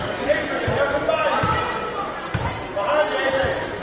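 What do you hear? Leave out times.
Basketball bouncing on a hardwood gym floor during a youth game, under indistinct voices of players and spectators in an echoing gym.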